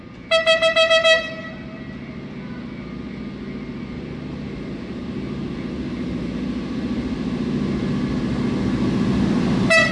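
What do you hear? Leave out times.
Long-distance passenger train hauled by a Chinese-built diesel locomotive, approaching and running through the station.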